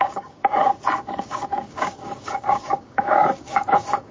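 Medicinal herbs being ground by hand on a flat stone slab: quick, irregular rasping scrapes, several a second, stopping just before the end.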